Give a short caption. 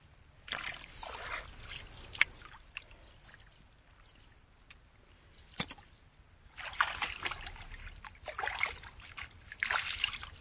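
Shallow muddy water sloshing and splashing in irregular bursts as hands work through it.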